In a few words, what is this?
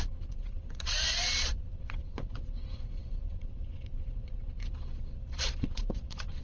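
power screwdriver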